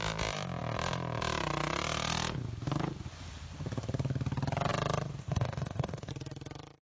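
Honda Rancher 420 ATV's single-cylinder engine revving hard as it wades through deep water, its pitch rising and falling with the throttle. The revs drop about two seconds in, then climb again as the front end lifts into a wheelie. The sound cuts off abruptly near the end.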